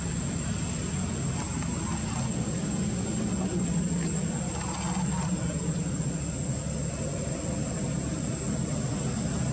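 Steady low engine rumble of motor traffic, with a constant thin high whine above it.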